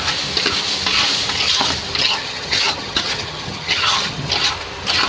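Spatula scraping and stirring khoya and sugar around a kadhai in repeated irregular strokes, mixing the sugar into the hot khoya.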